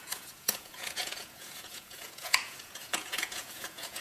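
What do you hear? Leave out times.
Stiff printed cardstock being folded and pressed by hand: faint paper rustling and crinkling with a few sharp snaps.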